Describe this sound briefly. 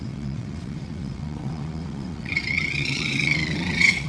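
An unidentified animal's high-pitched, wavering call.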